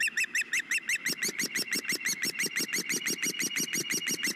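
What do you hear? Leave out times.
Juvenile osprey calling.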